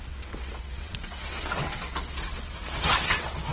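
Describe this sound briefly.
Seal puller scraping and clicking against the front differential pinion seal of a Dana 30 axle as it is worked in to pry the seal out.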